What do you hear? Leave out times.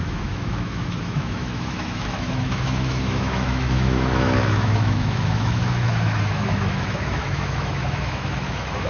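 Road traffic: motor vehicles running and going by, with a steady hiss under it. One engine grows louder.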